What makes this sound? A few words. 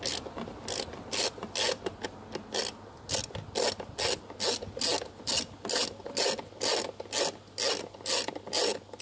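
ratchet wrench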